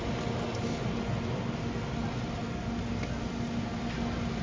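Hotteok pancakes frying in oil on a flat iron griddle: a steady sizzle over a low steady hum, with a sharp metal click near the end as steel tongs touch the griddle.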